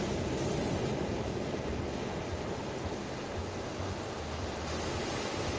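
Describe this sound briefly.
Small ocean waves breaking and washing up a sandy beach.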